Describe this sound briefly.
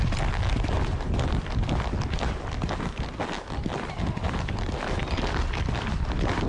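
Horse's hoofbeats at a canter on a sand arena surface, heard through heavy wind buffeting on a chest-mounted camera microphone.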